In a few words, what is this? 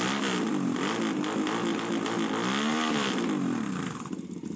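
motorcycle exhaust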